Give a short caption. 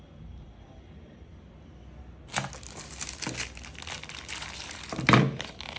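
Plastic wrapping and a folded paper instruction leaflet crinkling and rustling as they are handled, in two spells.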